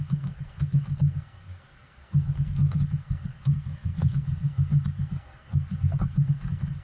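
Typing on a computer keyboard: runs of quick keystrokes, broken by two short pauses.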